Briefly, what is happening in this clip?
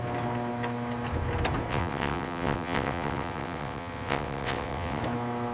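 Steady electrical machine hum with a buzzy pitched tone.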